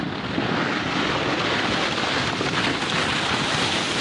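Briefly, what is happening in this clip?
Steady rushing wind noise.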